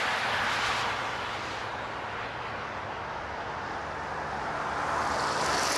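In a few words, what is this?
diesel locomotive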